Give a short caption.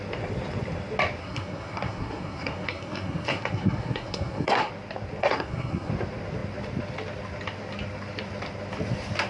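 Scattered light clicks and knocks of a small child eating, tableware tapping against a plastic dish.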